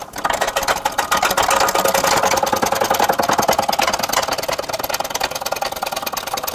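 Hydraulic shop press being pumped, a rapid and even mechanical chatter, as its ram pushes an old rubber control-arm bushing out of the arm.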